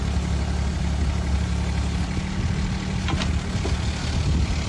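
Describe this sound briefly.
Diesel excavator engines running under work, heard in three clips cut one after another. The first has a few sharp knocks.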